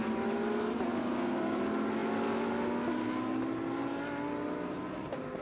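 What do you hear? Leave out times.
Several GT3 race car engines accelerating hard together, each climbing in pitch and dropping back as it shifts up through the gears, overlapping as a pack of cars passes.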